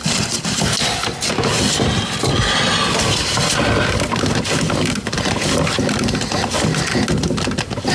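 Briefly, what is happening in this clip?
A gloved hand handling a spin-on oil filter at the engine's filter adapter: scattered light clicks and knocks with scraping and rustling.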